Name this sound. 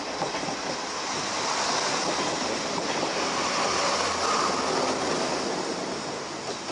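train horn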